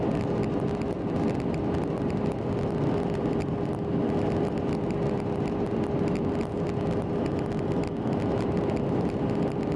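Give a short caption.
Steady cabin noise of an Airbus A320 in flight on descent, heard from a window seat over the wing: an even rush of engine and airflow noise with a steady mid-pitched hum running through it.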